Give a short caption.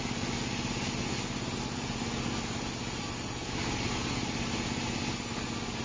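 Band sawmill running steadily: a dense, constant machine noise that swells and eases a few times.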